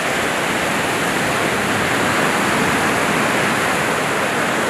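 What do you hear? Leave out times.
Surf on a sandy beach: small waves breaking and washing up the shore in a steady rush that swells and eases gently.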